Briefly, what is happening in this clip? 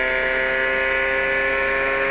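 A Toyota turbocharged V8 in a 2002 CART Champ Car at full throttle on a straight, heard from onboard.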